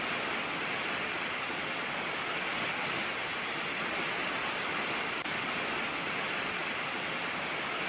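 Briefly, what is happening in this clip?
Waterfall: a steady, unbroken rush of falling water, even in level throughout and brightest in its hissing upper range.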